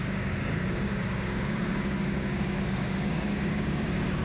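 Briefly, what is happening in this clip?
Quad bike engine running as it is ridden off-road, its pitch rising and falling with the throttle over a steady rush of noise.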